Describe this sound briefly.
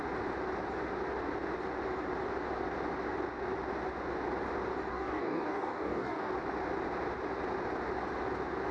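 Stainless-steel passenger coaches rolling slowly past while being shunted: a steady rumble of wheels on rails.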